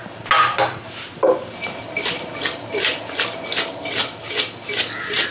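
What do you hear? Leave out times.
Cut lemon pieces and rock salt shaken in a glazed ceramic pickle jar to coat the lemons with salt for curing.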